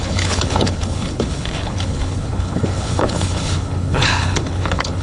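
Handling noise aboard a fishing kayak: scattered sharp knocks and clicks over a steady low hum, with a short rush of hiss about four seconds in.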